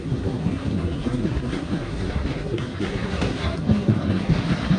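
Loaded double-deck car-transporter freight wagons rolling past on the track, their wheels clattering over the rail joints in an uneven clickety-clack over a steady rolling noise.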